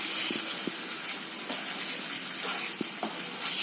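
Thick korma masala sizzling in a nonstick pan as it is stirred and turned with a spatula, with a few light knocks of the spatula against the pan.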